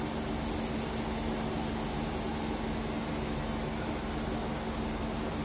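Diesel engines of the KiRoShi 47 sightseeing railcar idling at the platform: a steady drone with a low hum, while a thin high-pitched tone stops about two and a half seconds in.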